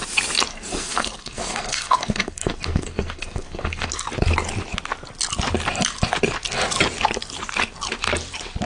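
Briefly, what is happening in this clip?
Close-miked open-mouth chewing and lip smacking as a baked chicken quarter is bitten and the meat torn off. Dense, irregular wet clicks and small crunches.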